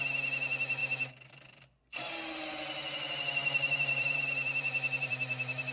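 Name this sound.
cordless drill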